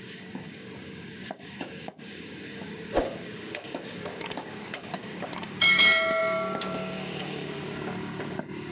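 Butcher's knife cutting buffalo meat on a wooden log chopping block: a series of sharp knocks as the blade strikes the wood, one louder thwack a little after three seconds in. About six seconds in, a bell-like chime rings for about a second.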